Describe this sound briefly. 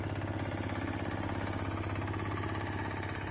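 Walk-behind power tiller's small single-cylinder engine running steadily under load, its rotary tines churning the soil.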